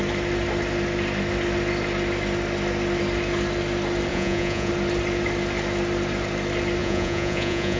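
Steady hum of an aquarium air pump with the water bubbling of the sponge filters it drives, unchanging throughout.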